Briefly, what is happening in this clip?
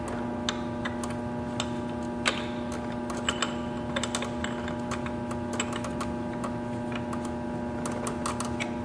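Light, irregular metallic clicks and taps as brake pads are worked back into a Brembo motorcycle brake caliper by gloved hands.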